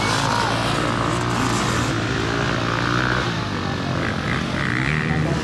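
Dirt bike engines revving, their pitch rising and falling, as a rider tries to power a bike stuck in deep mud free while its rear wheel spins and throws mud.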